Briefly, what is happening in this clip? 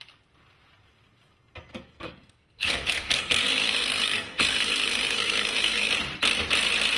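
A cordless drill driving a long lag screw through a perforated steel angle brace into a wooden door jamb.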